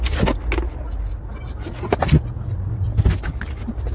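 Light handling noises: paper templates rustling and being shifted on a steel diamond saw blade and a marker pen handled on a board, a few soft clicks and rustles, the loudest cluster a little over two seconds in, over a low steady rumble.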